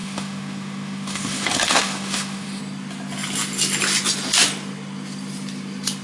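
Plastic bag and plastic sheet crinkling as they are handled, in two short spells about one and a half seconds in and around three and a half to four and a half seconds in, ending in a sharp click; a small click follows near the end. A steady low hum runs underneath.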